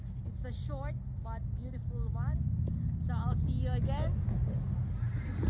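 People's voices talking in short phrases over a steady low rumble.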